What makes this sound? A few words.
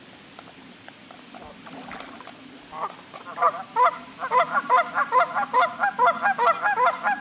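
bird flock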